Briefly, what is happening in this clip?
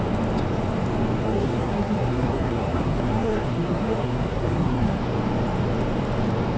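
Steady low hum and hiss of room background noise.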